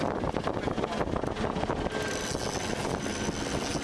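Steady rumble of a boat's motor and wind buffeting the microphone on open water, with a faint high whine joining about halfway through.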